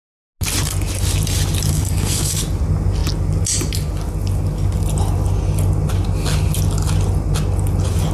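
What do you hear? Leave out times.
Close-miked eating of a soft veg pizza slice: bites and chewing with sharp mouth clicks, over a steady low hum.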